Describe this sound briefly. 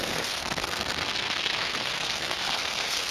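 Car tyres spinning on the tarmac in a long smoky burnout, heard close to the wheel: a steady, dense rushing noise with crackling.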